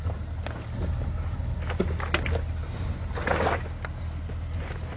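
Range Rover Sport crawling over loose rock: a steady low engine rumble with scattered crunching and knocking of stones under the tyres. A louder patch comes about three and a half seconds in.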